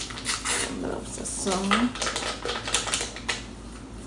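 A foil-lined seasoning packet being torn open and crinkled as it is emptied: a run of quick, irregular dry crackles and clicks.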